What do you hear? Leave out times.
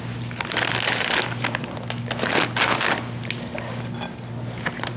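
Plastic zip-top freezer bag crinkling in several short bursts as handfuls of cooked chicken chunks are dropped into it.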